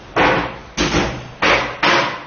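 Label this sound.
knocking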